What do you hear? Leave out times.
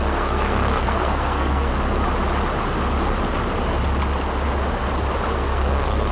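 Sportfishing boat's engine running steadily with a low drone, under a loud, constant rushing noise.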